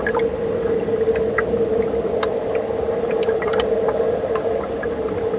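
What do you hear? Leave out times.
Muffled underwater sound picked up through a submerged camera housing in a river current: a steady hum over a low rushing noise, with scattered small clicks and ticks.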